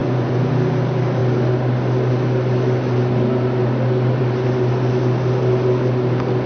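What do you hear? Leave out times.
Steady low hum of room noise, with faint soft rubbing of pastel on paper as colours are blended.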